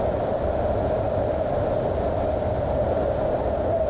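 Waterfall pouring down at close range: a loud, steady rush of falling water.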